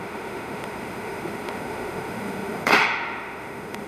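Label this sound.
gun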